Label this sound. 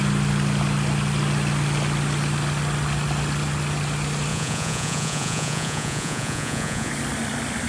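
stream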